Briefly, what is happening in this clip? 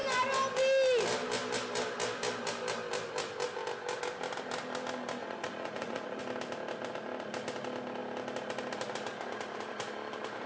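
Derbi Senda dirt bike kick-started: a couple of faint clicks of kicks.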